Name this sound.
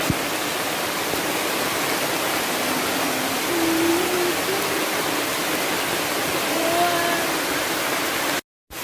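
waterfall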